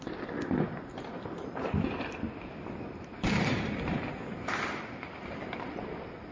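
Firecrackers bang about five times, each with a smeared, echoing tail, the loudest about three and a half seconds in, over a steady background din.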